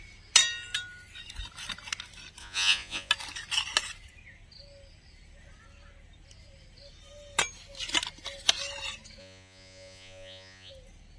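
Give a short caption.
Steel ladle and serving bowl clinking and scraping against stainless-steel pot and plate while crab curry is dished out onto rice.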